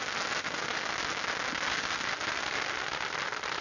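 Several ground fountain fireworks spraying sparks: a steady hiss with dense, rapid crackling.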